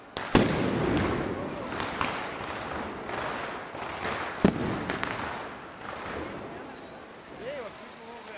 Stephansplatz, Vienna - New Year 2009 (schuettelgrat)
New Years Celebrations at Viennas Stephansplatz, Binaural Recording, Fireworks, People and the bell of St. Stephens Cathedral